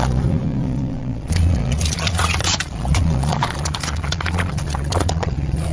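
A car tyre rolling over and crushing pretzels, then plastic cups of soda: a dense crunching hiss for the first moment, then scattered sharp cracks and crackles of plastic splitting and crumpling, over a steady low hum.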